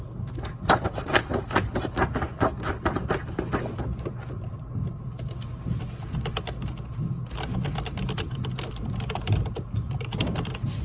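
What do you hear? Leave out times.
Typing on a computer keyboard.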